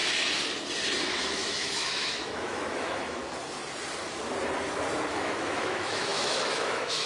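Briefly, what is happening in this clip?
A metal-spinning lathe turns a large sheet-metal disc being formed into a satellite dish, with a steady mechanical rumble.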